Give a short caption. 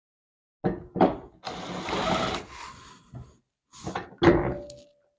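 Handling noises from fitting a golf cart's rear flip seat.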